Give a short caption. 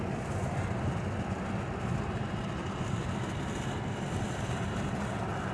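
Steady rumble of tyre and road noise inside a car cabin at highway speed.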